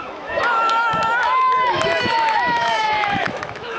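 Several voices shouting at length at the same time in a goalmouth scramble, the longest call falling slowly in pitch near the end. This is the reaction of players and spectators as the goalkeeper goes down to the ball.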